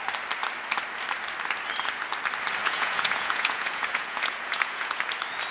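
A large audience applauding steadily, a dense patter of many hands clapping that goes on without a break.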